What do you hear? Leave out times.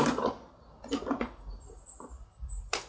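Irregular clicks and knocks from a garden hose and bucket being handled, a few sharp taps scattered among quieter rustles.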